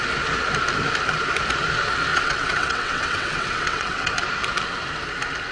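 Model freight train of stake wagons loaded with logs rolling past on Märklin three-rail track: a steady rolling rattle of metal wheels with a high whine and many small clicks over the track, easing off near the end as the wagons move away.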